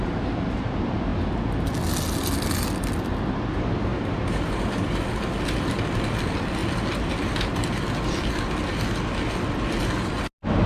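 A 1Zpresso hand coffee grinder being cranked, its burrs crunching through whole coffee beans in a fast crackle, over a steady rumble of wind and traffic. The sound drops out completely for a moment near the end.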